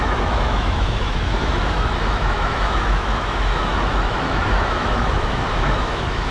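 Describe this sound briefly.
Long container freight train passing on an electrified main line.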